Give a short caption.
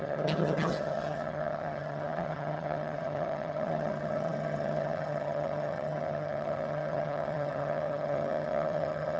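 Electric potter's wheel motor running with a steady hum.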